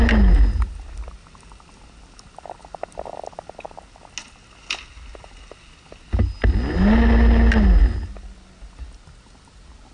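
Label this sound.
underwater scooter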